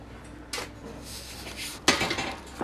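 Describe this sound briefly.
Rebar being tied by hand with wire and a hooked tie tool: a handful of sharp metallic clinks and knocks of steel on steel, spread out.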